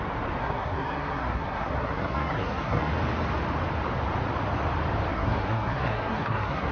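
Steady background rumble of distant road traffic, with no bird calls standing out.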